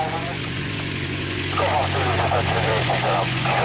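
Piper PA-28's piston engine and propeller ticking over at low power as the aircraft taxis on grass, a steady low hum.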